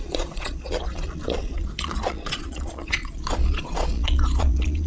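Close-miked chewing of a mouthful of makki ki roti with sarson ka saag, a run of short mouth clicks and smacks picked up by a lapel microphone.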